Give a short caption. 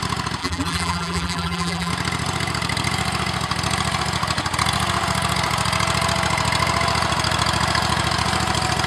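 The tractor's 25-horsepower Briggs & Stratton engine runs steadily, driving the hydraulic pump that powers the wheel motors.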